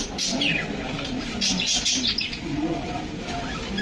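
Birds chirping in quick bursts of short high calls, about half a second in and again near two seconds, over a low murmur of voices.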